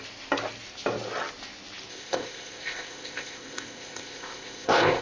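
A wooden spatula stirring and scraping through thick egg keema masala in a nonstick pan, a few short strokes, over a faint sizzle from the pan. Near the end comes a single loud, brief clatter.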